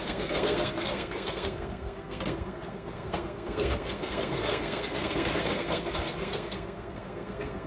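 Large tailor's shears cutting through cotton blouse fabric: the blades rasp through the cloth in uneven strokes, with a few sharp clicks as they close, amid the rustle of the fabric being smoothed and handled.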